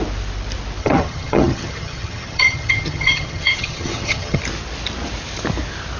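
Cutlery clinking against a plate several times in quick succession while eating, after a couple of soft knocks.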